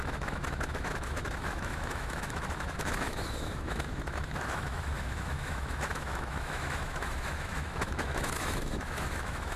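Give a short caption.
Car driving at speed: steady engine, tyre and wind noise with a strong low rumble.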